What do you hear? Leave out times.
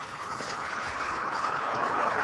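A passing vehicle.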